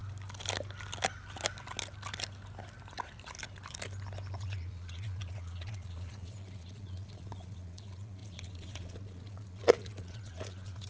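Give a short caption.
Boxer-mix dogs chewing raw salmon heads: wet biting and chewing, broken by irregular crunches and cracks as bone and cartilage give way.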